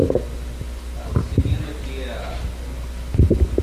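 Handheld microphone being handled and passed on: a sharp thump at the start, then scattered low knocks and rumble through the PA, over a steady low hum of the sound system, with faint voices in the room.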